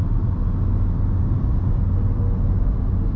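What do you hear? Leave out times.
Steady in-car drone of a Škoda Octavia II's 1.9 TDI four-cylinder diesel cruising at motorway speed, under an even wash of road noise.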